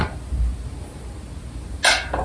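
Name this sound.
hand tools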